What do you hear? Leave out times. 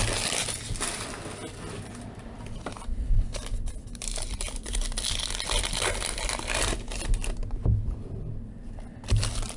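Foil trading-card pack wrappers being torn open and crumpled by hand, in three main spells of crinkling and tearing.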